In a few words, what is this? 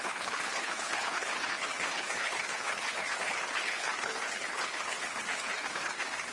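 applause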